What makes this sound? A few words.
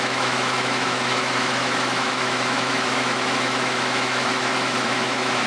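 electric motor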